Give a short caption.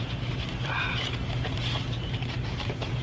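Light rustling and small clicks as a large sandwich and its paper wrapper are handled and squeezed, over a steady low hum.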